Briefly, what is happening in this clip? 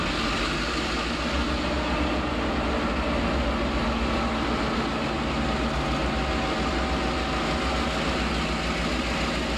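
Vintage diesel-electric locomotives, a B class leading and T classes behind, hauling a container freight train away from a standstill in the crossing loop and past the platform. The engines run loud with a steady low rumble under the clatter of the train.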